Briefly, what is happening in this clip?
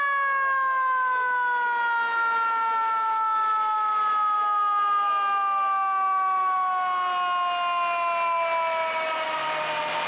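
FDNY ladder truck's mechanical siren winding down, one long tone sliding slowly lower in pitch.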